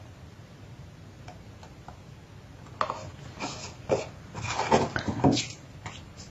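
Cardstock and a small cardstock box being handled on a cutting mat. After a quiet start, a cluster of paper rustles and light taps begins about two and a half seconds in and dies away near the end.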